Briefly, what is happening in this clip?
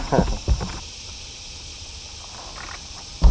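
Footsteps and knocks on a bass boat's front deck.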